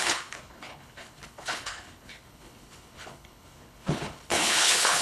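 Crinkling of a soft plastic pack of disinfecting wipes as a wipe is pulled out and handled, with scattered rustles and clicks. About a second of steady hiss near the end, ending in a sharp click.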